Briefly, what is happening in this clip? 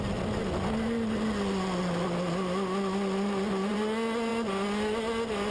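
On-board sound of a KZ2 shifter kart's 125 cc two-stroke engine, its revs climbing and dropping again and again as the kart goes round the circuit.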